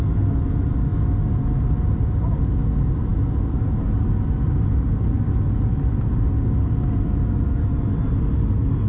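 Cabin noise of a Boeing 737 MAX 8 on final approach: a steady low rumble of its CFM LEAP-1B engines and airflow, with a faint steady whine above it.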